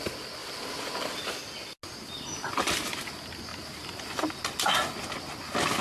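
Leaves and undergrowth rustling under footsteps, then a few short rustling, scraping bursts as a green banana-tree trunk is handled on a bamboo-slat platform, with a steady high insect drone behind.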